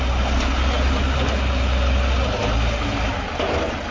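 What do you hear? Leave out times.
Heavy diesel wheel-loader engines running under load, their pitch rising and falling as the machines work to drag a broken loader whose frozen brakes leave it unable to roll.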